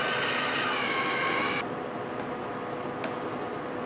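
Battery-powered hands-free electric can opener running around the rim of a can, a steady motor whine that cuts off suddenly about two seconds in. After it comes a quieter steady hiss with a single click near the end.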